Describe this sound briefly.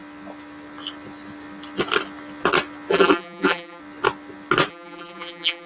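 About a dozen short, sharp clicks and taps at irregular intervals close to the microphone.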